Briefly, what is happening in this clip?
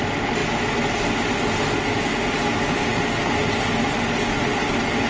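Vegetables and mushrooms sizzling in a frying pan, a steady hiss, while a spatula stirs them.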